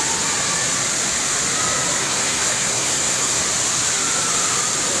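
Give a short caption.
Steady rush and hiss of water spraying and splashing in an indoor splash-pad play area.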